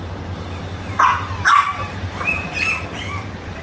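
Dog barking: two sharp barks just over a second in, then a few quieter, higher yips.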